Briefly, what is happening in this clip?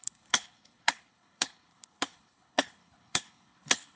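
Firewood being chopped.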